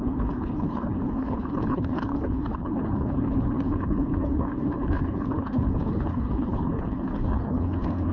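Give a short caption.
Steady wind and road rush from an electric scooter riding along at speed.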